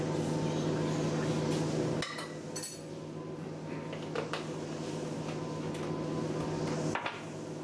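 A metal spoon stirring milk and cream in a ceramic bowl, with a few sharp clinks and knocks against the bowl and the stone counter. A steady hum runs underneath and stops near the end.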